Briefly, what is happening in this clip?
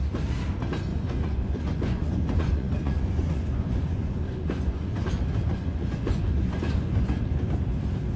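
Freight train of open gondola wagons rolling past: a steady rumble with the clickety-clack of wheelsets knocking over rail joints.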